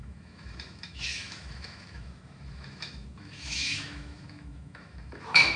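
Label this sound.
breathing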